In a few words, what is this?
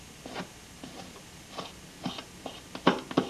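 knife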